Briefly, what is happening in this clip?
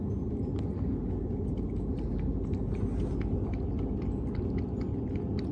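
A cat close to the microphone: a steady low rumble overlaid with fine crackling clicks, like purring or chewing.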